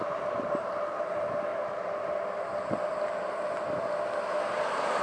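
Bike under way on a paved road: a steady hum with road and wind noise, and a few light knocks from bumps, the strongest about two and a half seconds in.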